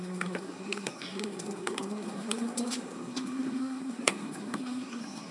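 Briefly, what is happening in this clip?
Light clicks and taps of thin wooden slats being handled and pushed into a small wooden lantern frame.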